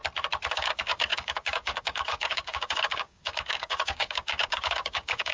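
Rapid keyboard typing, about eight keystroke clicks a second, with a short pause just past halfway; the clicking stops shortly before the end.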